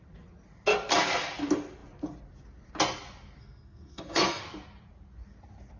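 Sharp metallic clunks from the stainless-steel housing of a Dadaux SX 220 bandsaw as its wheel-cover door is shut: a quick cluster about a second in, then single clunks at about three and four and a half seconds, each ringing out briefly.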